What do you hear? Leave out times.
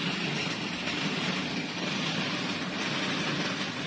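An engine running steadily.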